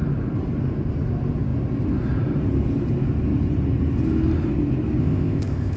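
Steady low background rumble with a few faint light rustles near the end.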